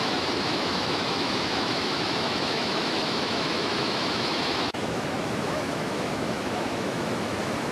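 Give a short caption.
Steady roar of Niagara Falls' water pouring down and churning in the river below.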